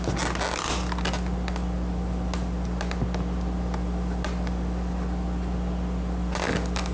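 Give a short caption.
Black Sharpie marker drawing short tooth lines on an inflated latex balloon: scattered light ticks and scratches of the pen tip and fingers on the rubber, over a steady low hum.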